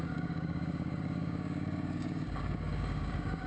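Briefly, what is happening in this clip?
Triumph Speedmaster's parallel-twin engine running under way, heard from the bike, its note rising and falling several times with throttle and gear changes.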